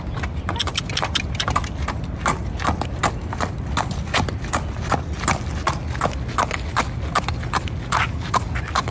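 Hooves of a Thoroughbred horse striking pavement in an even clip-clop, about three to four beats a second, as it is led in hand.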